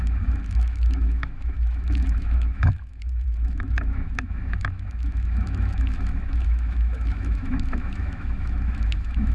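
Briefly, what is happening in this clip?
Strong wind buffeting the microphone of a GoPro on a 29er skiff sailing fast in heavy air, over the rush of water along the hull.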